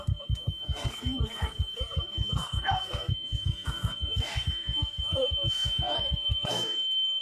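Film sound-design effect: a steady high-pitched ringing tone, like ringing ears, over a fast low thumping pulse of about six beats a second. The thumping stops a little before the end, and the ringing cuts off suddenly just after.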